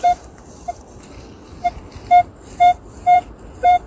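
Minelab Equinox 600 metal detector beeping as its coil passes back and forth over a buried target: short tones of the same pitch, a few faint ones at first, then regular at about two a second from about two seconds in.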